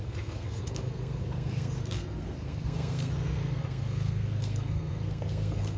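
A steady low motor hum, a little louder in the second half, with scattered light clicks and rustles of handling.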